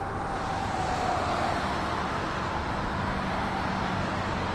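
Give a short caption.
Steady engine noise from passing vehicles.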